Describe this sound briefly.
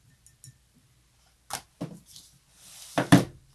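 Hands handling painting supplies on a desk.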